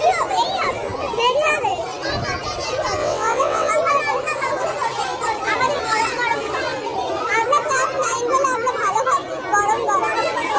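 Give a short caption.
Loud, dense chatter of many teenage girls' voices talking and calling over one another at once, with no single voice standing out.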